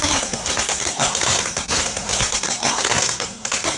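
Firecrackers going off in a rapid, irregular run of sharp cracks and pops, several a second.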